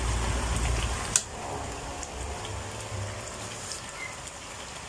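Thick tomato-based beef stew simmering in a pan, giving off a faint, steady crackle of small bubbles popping. One sharp click stands out about one and a half seconds in, while the stew is being stirred.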